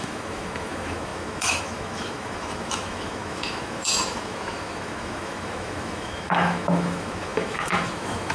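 A metal spoon and dishes clinking while rasgulla are spooned from a bowl onto a plate: a few separate sharp clinks, then a quick cluster of louder knocks and clinks about two-thirds of the way in.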